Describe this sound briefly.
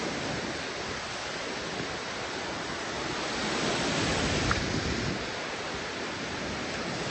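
Small waves breaking and washing up on a sandy shore.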